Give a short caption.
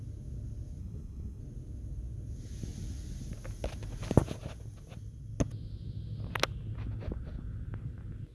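Steady low hum from running computer equipment, with scattered sharp clicks.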